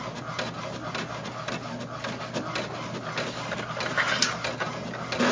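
HP DeskJet 2842e inkjet printer printing its post-setup welcome page: mechanical running with rapid clicking as the carriage and paper feed work, and a couple of louder swishes near the end as the sheet comes out.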